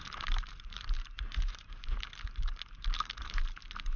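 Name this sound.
footsteps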